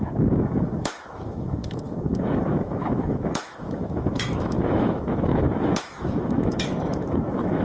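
Four 9mm pistol shots from a Springfield XD9 Tactical, evenly spaced about two and a half seconds apart. A little under a second after each shot comes a faint, high ping from the distant AR500 steel target.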